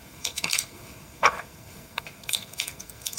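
Battery cells being pushed into a plastic Apple Newton MessagePad battery pack: a string of short, sharp plastic clicks and clatters, the loudest click a little before the end.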